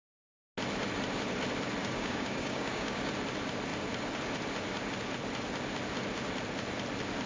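A loud, steady rushing noise, even across low and high pitches, that starts abruptly about a second in and cuts off just as abruptly at the end.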